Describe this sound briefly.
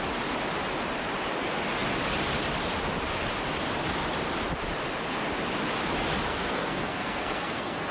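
River whitewater rushing loudly all around a kayak running a rapid, picked up close to the water, with steady buffeting on the microphone.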